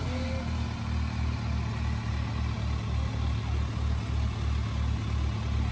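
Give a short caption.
Heavy diesel engine running under load as a loaded tractor-trailer works through deep mud.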